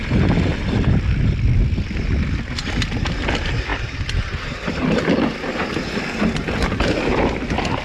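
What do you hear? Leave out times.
Giant Trance 3 full-suspension mountain bike running down a rough downhill trail: tyres rolling over dirt and rocks, with the bike clattering and knocking over bumps.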